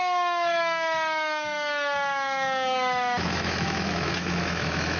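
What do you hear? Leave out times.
Hand-cranked mechanical siren winding down.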